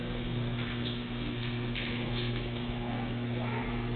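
Steady electrical mains hum from the hall's sound system, with a few faint clicks around the middle and a faint voice near the end.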